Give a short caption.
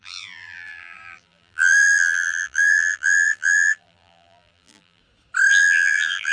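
Black-throated laughingthrushes calling.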